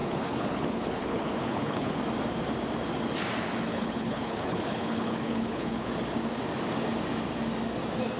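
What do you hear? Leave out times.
800 series Shinkansen train pulling out of the platform, its running noise easing off gradually as it draws away. A steady hum runs under it.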